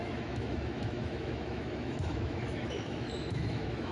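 A volleyball being struck during play in a sports hall: two sharp smacks about a second and a half apart, over steady background noise in the hall.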